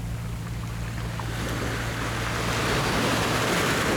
Su'ao Township, Yilan County - Sound of the waves
Sound of the waves, In the coastal
Zoom H6 MS+ Rode NT4